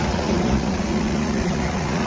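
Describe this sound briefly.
Mud-Skipper 22 hp surface-drive mud motor running at speed, pushing a jon boat, heard from on board with a steady rushing noise.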